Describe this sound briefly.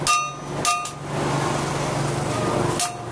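Hand hammers forging a hot leaf-spring steel bolo blade on an anvil.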